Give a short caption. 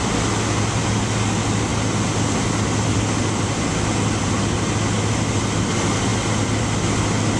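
Cessna 152 cabin noise in flight: the four-cylinder Lycoming O-235 engine and propeller drone steadily under a wash of wind noise.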